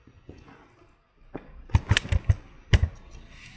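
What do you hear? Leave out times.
Computer keyboard being typed on.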